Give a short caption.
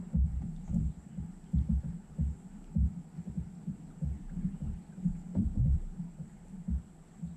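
Low, irregular hollow thumps of river water lapping and knocking against the plastic hull of a fishing kayak while it trolls along.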